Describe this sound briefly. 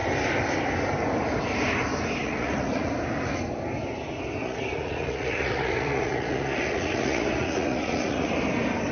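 Hand-held gas burner torch running steadily as its flame is swept over a wooden board, scorching the surface of the wood.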